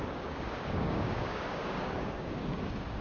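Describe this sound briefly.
Sea waves breaking and washing over the rocks, with wind buffeting the microphone.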